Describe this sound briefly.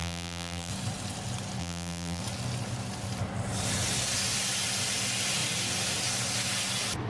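Thick-cut rump steak sizzling on a hot ridged grill pan.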